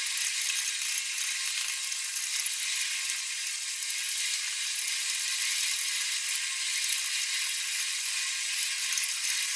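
Drill bit boring a hole into the end of a wooden handle block: a steady, thin, high whirring hiss of cutting that cuts off suddenly near the end.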